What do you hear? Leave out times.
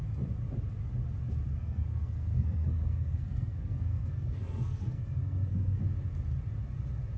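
Steady low rumble of a Northern Ireland Railways diesel multiple-unit train running along the track, heard from inside the carriage.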